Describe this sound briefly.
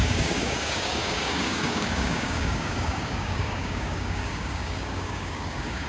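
An Iveco city bus passing at close range.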